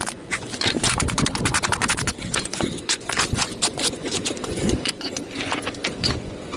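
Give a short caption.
Hands working in a dirt trench: scraping and crunching of soil and gravel as flexible sprinkler pipe is handled and pressed into place, with many small scattered clicks.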